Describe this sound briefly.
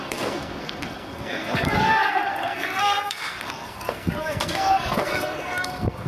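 Baseball game sounds.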